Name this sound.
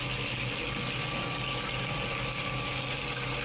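frying oil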